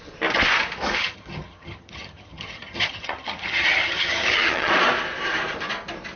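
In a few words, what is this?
dog scratching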